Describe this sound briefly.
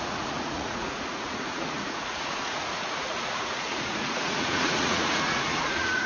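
Sea surf breaking and washing through shallow water at the shoreline, a steady rush that swells louder several times as waves come in.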